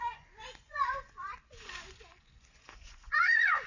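Young children's high-pitched wordless calls, ending in a loud high squeal about three and a half seconds in.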